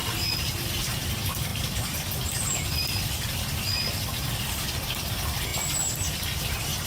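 Small birds chirping in the background, short high notes a second or so apart, over a steady low rumble.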